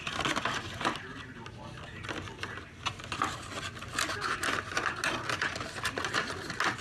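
Plastic toy packaging and cardboard box crackling and clicking as a small toy monster truck is worked free of it by hand; irregular clicks and crinkles that grow busier about halfway through.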